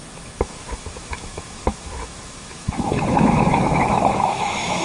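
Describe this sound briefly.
Underwater sound of a scuba diver.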